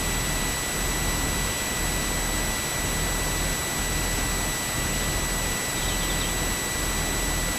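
Wind buffeting a camera microphone: a steady hiss with an uneven low rumble, over a faint steady high-pitched whine.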